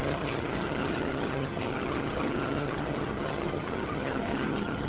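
Motorcycle engine running steadily while the bike is ridden, with a few faint clicks over it.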